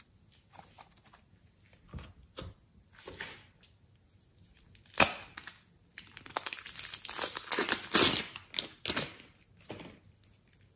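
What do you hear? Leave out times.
Hands squishing, folding and stretching sticky slime, making irregular wet clicks and pops. The sounds come thick in two busy stretches.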